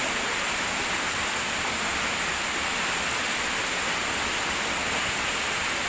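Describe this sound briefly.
Steady forest ambience: an insect's high, unbroken drone over an even hiss.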